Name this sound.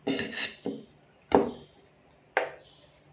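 plate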